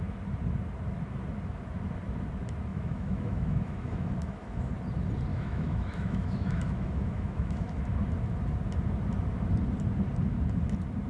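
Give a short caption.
Wind buffeting an outdoor camera microphone: a loud, low rush that swells and eases unevenly.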